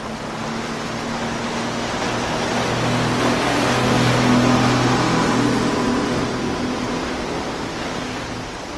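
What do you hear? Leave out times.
Outboard engines of a Cigarette centre-console boat running past.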